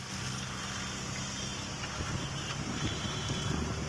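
Auto-rickshaw engine running under the steady hiss of heavy rain, heard from inside the open cab; the engine note turns rougher about two seconds in.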